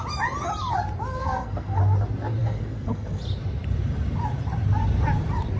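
A puppy whimpering in short, high cries that rise and fall, clearest in the first second and a half and fainter after.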